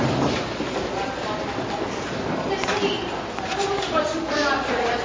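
Indistinct talking from several people in a crowded room, with a few light knocks and clicks.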